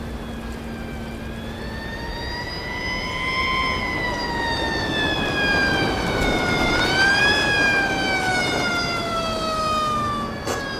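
A dog howling: one long wailing howl that rises and then falls, and a second that starts higher and slides slowly down in pitch until it fades near the end.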